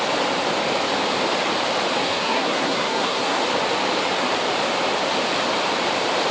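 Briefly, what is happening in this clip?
Horsetail Falls, a tall ribbon waterfall, pouring into its plunge pool: a steady, unbroken rush of falling water.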